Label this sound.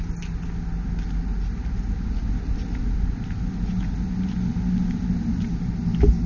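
van door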